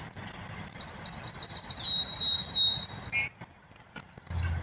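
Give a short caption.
Small songbirds chirping and calling in short high notes again and again.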